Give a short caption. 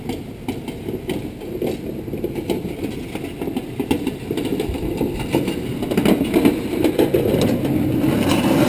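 Four-wheeled radio-controlled robot's drive motors and gearboxes running as it drives over grass, with rattling clicks. It grows louder as the robot comes close.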